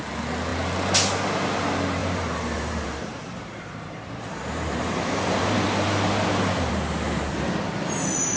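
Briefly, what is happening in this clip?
Front-loading garbage truck with a Curotto-Can automated cart arm.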